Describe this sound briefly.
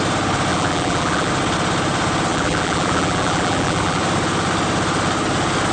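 18 HP diesel engine of a multi-blade plastic-and-paper grinder running steadily, a loud, even drone with no let-up.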